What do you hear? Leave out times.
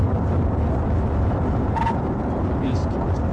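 Police cruiser's engine and tyre-and-wind noise heard from inside the cabin during a pursuit at about 100 mph, easing toward 80 mph: a loud, steady low rumble with a hum, with scattered short clicks.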